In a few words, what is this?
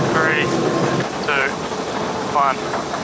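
wind noise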